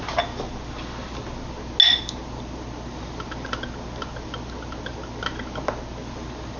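A metal spoon against a mixing bowl: one sharp ringing clink about one and a half seconds in, with a few faint light taps and scrapes as sticky marshmallow cream is spooned from the bowl.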